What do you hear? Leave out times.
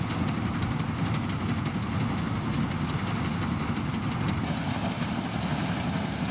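Tractor-mounted Standard TSC-513 combine harvester at work: the tractor's diesel engine and the threshing machinery running steadily under load as it cuts and threshes the crop.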